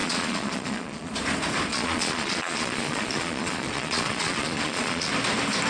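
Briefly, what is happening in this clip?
Inside the cargo box of a moving box truck.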